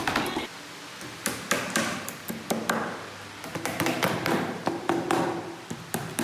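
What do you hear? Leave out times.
Small hammer tapping on wood in quick runs of light blows, four bursts with short pauses between them, as pieces of the dressing table are fixed.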